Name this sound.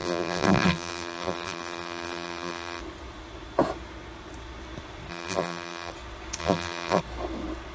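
crimping tool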